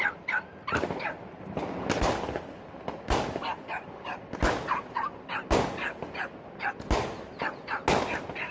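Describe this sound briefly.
Firecrackers going off.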